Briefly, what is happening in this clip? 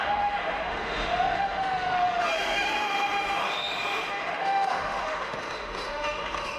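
Basketball game sounds in a large gymnasium: a ball dribbled and bounced on the hardwood court, with voices around the court, all echoing in the hall.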